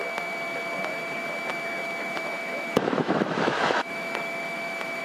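Aircraft radio and intercom line noise: a steady hiss with two thin whining tones. A louder rush of static, like a keyed transmission with no voice, cuts off just after the start and comes back for about a second around two and a half seconds in.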